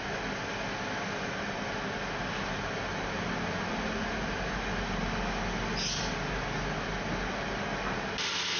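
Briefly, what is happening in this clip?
Sandpaper rubbing on a steel knife blade, a steady scratchy sound.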